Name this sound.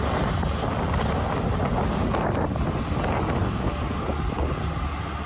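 wind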